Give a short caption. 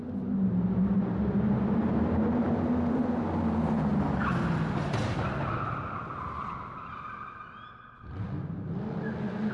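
A vehicle engine revving up and down.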